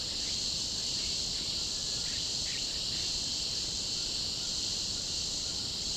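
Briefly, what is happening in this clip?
Steady, high-pitched chorus of rainforest insects.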